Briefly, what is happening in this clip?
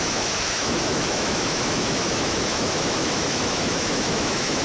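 Mascletà firecrackers going off in a dense, continuous barrage, the bangs merging into one steady roar with no single report standing out.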